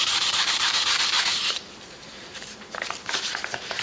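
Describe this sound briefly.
Sandpaper rubbed in rapid back-and-forth strokes over the steel blade face of a Victorinox chef's knife, polishing out scratches.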